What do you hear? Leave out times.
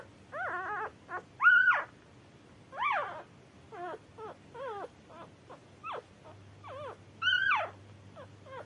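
Three-day-old newborn puppy squeaking and whimpering in quick runs of short high calls, broken by a few louder drawn-out cries.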